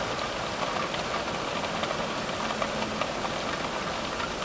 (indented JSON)
{
  "title": "Poznan, Jezyce district, Kochanowskiego - brick drops",
  "date": "2014-07-09 22:22:00",
  "description": "recording heavy rain through a narrow slit of ajar window. drops drumming on roof tiles.",
  "latitude": "52.41",
  "longitude": "16.91",
  "altitude": "77",
  "timezone": "Europe/Warsaw"
}